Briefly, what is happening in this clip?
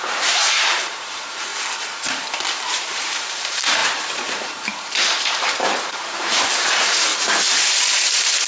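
Old, dry straw-and-hair upholstery stuffing rustling and crackling as it is pulled by hand out of an antique chair seat, swelling and fading several times.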